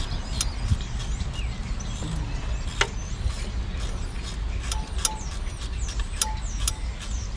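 Scattered light metallic clinks and ticks of a socket wrench and extension knocking against engine hardware, some with a brief ring. Birds chirp faintly behind them.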